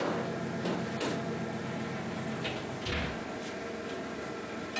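Metal oven tray clattering as it is set down on a board, then an oven door shut with a knock about two and a half seconds in.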